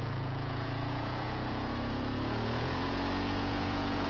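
ATV engine running as the quad rides along a trail, its pitch rising gently partway through and then holding.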